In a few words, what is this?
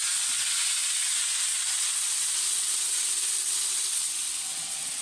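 air hose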